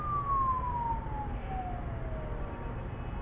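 A siren winding down: one long tone that falls steadily in pitch over about two and a half seconds, after a short burst of noise at the very beginning.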